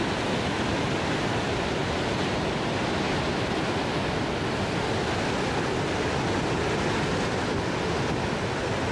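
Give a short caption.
Steady rushing noise of wind and surf, with no engine sound from the passing ships.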